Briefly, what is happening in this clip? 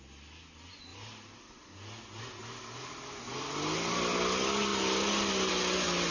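Jeep CJ-style off-road 4x4's engine revving as it pulls through deep mud ruts.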